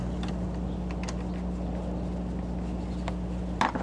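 A flathead screwdriver and fittings being worked under the hood: a few faint ticks, then one sharp click near the end, over a steady low hum.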